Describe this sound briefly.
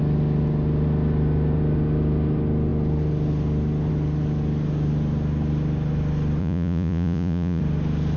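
Sportfishing boat's engine running loud and steady while underway, with a hiss of wind and water.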